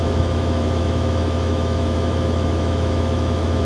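Steady low hum with a faint hiss: the room tone of a church hall, with no other event.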